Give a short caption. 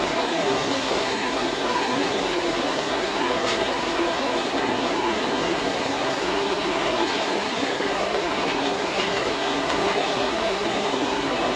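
Vehicle engine running steadily, in three edited stretches: a quieter one.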